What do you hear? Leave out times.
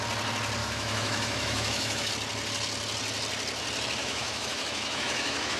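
KiwiRail DC class diesel-electric locomotive pulling a suburban passenger train away from the platform: the engine powers up from idle with a rising whine.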